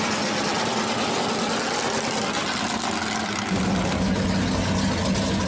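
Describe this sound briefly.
Drag-race cars' V8 engines idling.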